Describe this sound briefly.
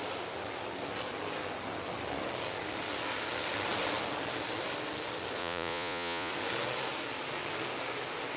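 A pack of dirt late model race cars running at full race speed, their V8 engines merging into a steady, loud engine noise that swells each time cars pass close by.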